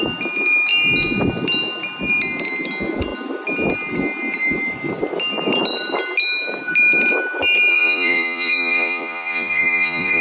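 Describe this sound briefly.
Wind chimes ringing: many overlapping bell-like tones, struck irregularly and left to ring, over a low rushing noise.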